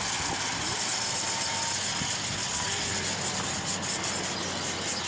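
A steady low mechanical hum under a constant hiss, with a couple of small knocks a little past two seconds in.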